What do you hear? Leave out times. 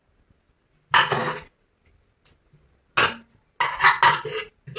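A metal spoon scraping and clinking against a metal bowl as pieces of food are scooped out.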